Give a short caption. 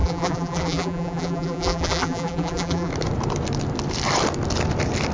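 Trading-card pack wrapper crinkling and tearing as it is opened by hand.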